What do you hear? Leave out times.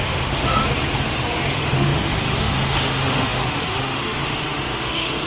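Street traffic ambience: the steady low hum of motor vehicle engines running.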